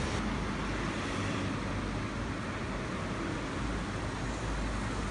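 Steady street traffic noise, a continuous rumble of passing cars, which breaks off abruptly for a moment near the end.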